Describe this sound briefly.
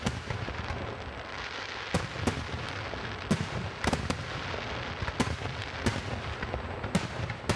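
Aerial fireworks display: a continuous dense crackling and fizzing of bursting shells, with a steady run of sharp bangs.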